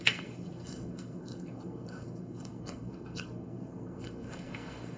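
A person chewing a mouthful of fried chicken: irregular small mouth clicks, with one sharp, louder click just after the start.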